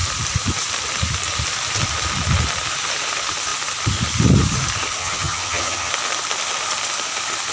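Steady hiss of monsoon rain, with low muffled bumps on the microphone, the loudest about halfway through.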